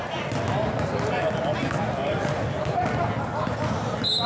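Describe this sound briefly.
Basketballs bouncing on a gym court among many spectators' voices and shouts that echo in the large hall, with a few short high squeaks.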